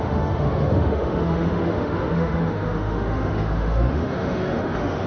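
Wind rushing over the microphone of a moving rider, over the steady hum of city traffic, with vehicle engines passing and a heavier low rumble swelling and dropping about three and a half seconds in.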